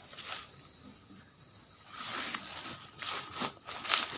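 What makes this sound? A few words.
footsteps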